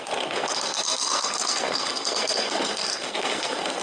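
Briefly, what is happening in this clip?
Dry puffed cereal poured from the box into a ceramic bowl: a dense, continuous rattle of pieces hitting the bowl and each other.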